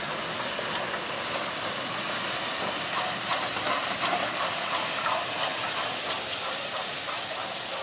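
A steam locomotive passing slowly with a steady, loud steam hiss. A light, even clatter of wheels over the rail joints comes through in the middle.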